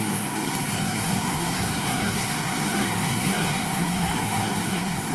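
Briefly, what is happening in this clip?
CLAAS Crop Tiger 30 combine harvester running steadily while it works through a rice crop, its engine and machinery giving a loud, even hum.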